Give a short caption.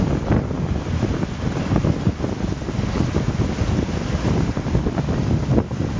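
Strong wind buffeting the microphone with a steady low rumble, over choppy lake waves washing and splashing across a boat dock.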